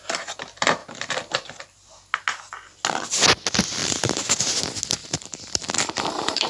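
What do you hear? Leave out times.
Small objects being taken out and handled: irregular clicks and knocks.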